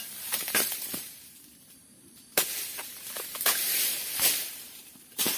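Long-poled harvesting sickle cutting through oil palm frond stalks: several sharp cracks about a second apart, with a rustling swish of leaves as a cut frond falls about midway.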